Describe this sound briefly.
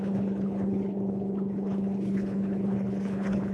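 Motorboat engine idling with a steady low hum.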